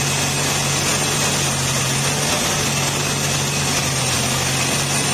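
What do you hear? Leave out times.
Liebherr R984C hydraulic mining excavator's diesel engine running under working load while the machine digs and lifts a full bucket. It is a steady, loud low engine drone over broad mechanical noise, with small shifts in its note.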